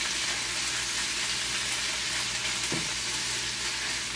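Spinach, onions and peppers sizzling steadily in hot olive oil in a frying pan as a spatula stirs them, a light sauté.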